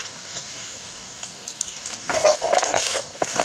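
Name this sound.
leaves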